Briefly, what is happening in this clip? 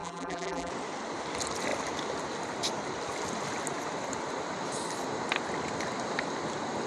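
River water flowing steadily over the stones, with a few brief clicks scattered through it.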